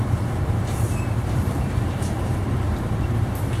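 Steady low rumble of room background noise during a pause in speech, with a few faint rustles.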